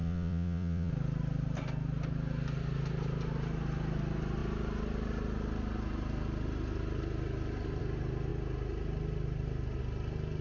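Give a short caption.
Cub Cadet CC30H riding lawn mower running steadily while mowing grass.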